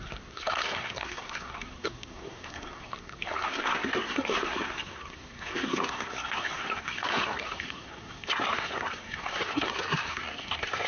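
Shallow muddy water sloshing and splashing in uneven surges as a person wades through it and gropes in it with his hands.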